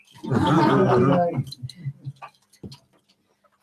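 A brief high-pitched squeal right at the start, then about a second of indistinct voices talking, which thin out into silence before a voice starts up again near the end.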